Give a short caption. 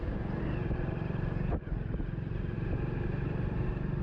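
Motorcycle running at road speed, its engine mixed with wind and road noise.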